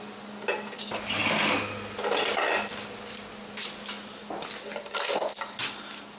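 Clinks and knocks of smoked hard-boiled eggs being taken off a smoker's metal rack into a stainless steel pot: a handful of separate short clatters.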